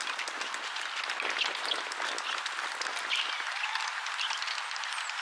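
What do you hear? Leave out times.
Spectators applauding: many scattered hand claps, fairly light and continuing steadily.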